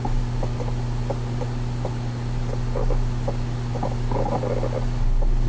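Plush toy cat's internal mechanism running with a steady low hum, with light clicks and cloth rustling as the toy and its cushion are handled, and a low bump about five seconds in.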